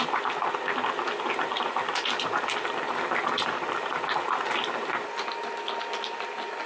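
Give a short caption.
A pot of army stew (budae jjigae) bubbling at the boil on a portable induction cooker as it is stirred.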